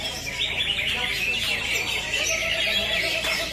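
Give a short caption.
Many caged greater green leafbirds (cucak hijau) singing at once, a dense, unbroken stream of rapid high chirps and trills, with a faint murmur of voices underneath.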